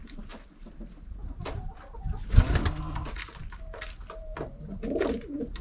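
Domestic pigeons cooing, with many short clicks of beaks pecking at grain and one low thump about two and a half seconds in.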